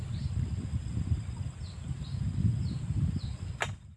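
Low, gusting rumble of wind buffeting the microphone. Over it, a short, high, falling call repeats about every half second and a faint steady high insect drone runs throughout. A single sharp click comes just before the end.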